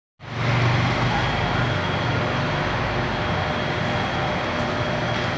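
Steady background noise with a low hum, starting abruptly about half a second in and holding even throughout.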